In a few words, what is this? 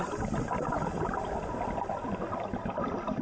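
underwater bubbles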